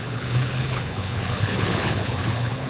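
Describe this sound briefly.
Demolition derby trucks' engines running and revving, several at once, over the noise of the crowd.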